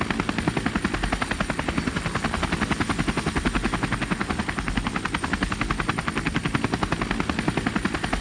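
Quadcopter drone's motors and propellers heard through its own onboard camera, a fast, even chopping pulse with a thin, steady high whine above it.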